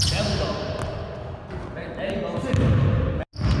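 Basketball being dribbled on a hardwood gym floor, the bounces echoing in a large hall. The sound drops out for an instant shortly before the end.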